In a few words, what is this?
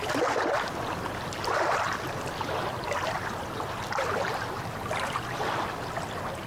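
waves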